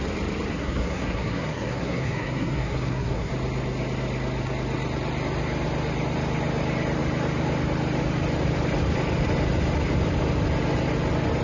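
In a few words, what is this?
tractor engine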